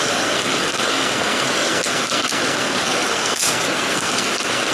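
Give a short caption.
A few sharp metallic clicks.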